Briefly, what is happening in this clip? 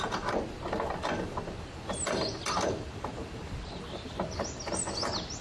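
Irregular metallic clicks and knocks of hand tools working on the bolted steel blades of a rotary tiller, with short pauses between bursts. Birds chirp in the background.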